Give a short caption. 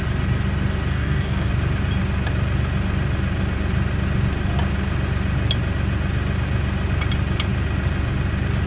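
LS compact tractor's diesel engine idling steadily, with a few faint clicks over it.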